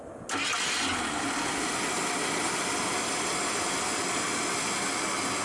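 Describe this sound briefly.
AMC 258 cubic-inch inline six in a 1975 AMC Pacer running at idle.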